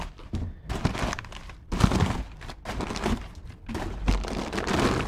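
Crumpled brown kraft packing paper rustling and crinkling in irregular bursts as it is pulled out of a cardboard box.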